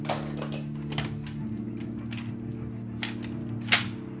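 Plastic toy guns clicking and clacking as they are handled, about half a dozen sharp irregular clicks with the loudest near the end, over a steady low hum.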